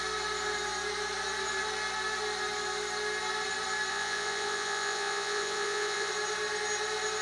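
Eachine Falcon 180 quadcopter's four motors and propellers whining steadily as it hovers low, the pitch wavering slightly with small throttle changes.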